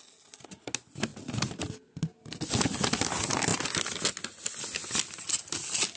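Paper being crumpled and handled close to the microphone: a dense crackling that starts about half a second in, grows louder, and stops suddenly near the end.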